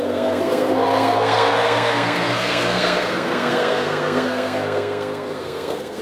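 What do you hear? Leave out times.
A motor vehicle passing by.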